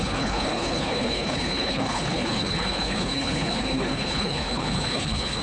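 A train running, heard from inside the carriage: a steady rumble and rattle with a constant high-pitched tone over it, easing slightly in loudness near the end.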